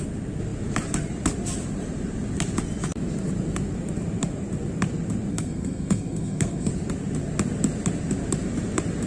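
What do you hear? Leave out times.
Boxing gloves striking focus mitts in quick combinations: sharp slaps at irregular intervals, often in twos and threes, over a steady low background rumble.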